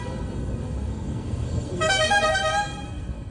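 Steady rumble of street traffic, with a vehicle horn honking once for about a second just past the middle; a fainter horn fades out near the start.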